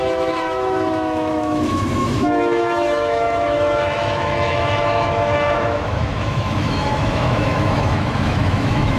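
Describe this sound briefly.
Union Pacific freight locomotive's multi-chime horn sounding two long blasts.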